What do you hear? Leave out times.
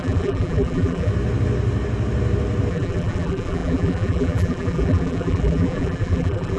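Steady low rumble and hiss of background noise with no distinct events.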